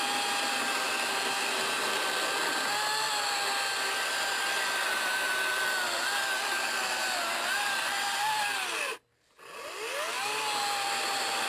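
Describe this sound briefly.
Echo DCS-5000 56V battery chainsaw cutting through logs: the electric motor spins up to a steady high whine, dipping in pitch as the chain loads in the wood.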